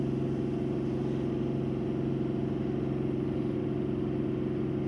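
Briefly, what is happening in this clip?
Indian Railways suburban EMU local train running, heard from its open doorway.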